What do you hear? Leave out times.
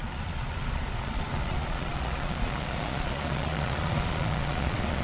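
Diesel locomotive leading a freight train, approaching slowly: its engine rumble grows steadily louder as it nears.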